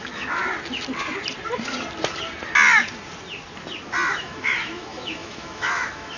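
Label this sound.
crow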